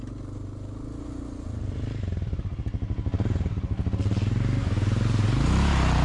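Honda Dominator NX650's single-cylinder four-stroke engine running at low revs, rising in pitch near the end as the bike accelerates. Water splashes as the wheels go through a puddle.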